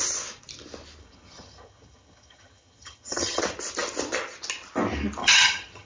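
Close-up eating sounds: food being chewed and bitten in the mouth, with a stretch of dense crunchy chewing midway and a short louder burst about five seconds in.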